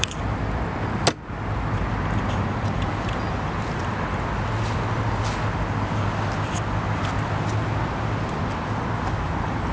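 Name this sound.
traffic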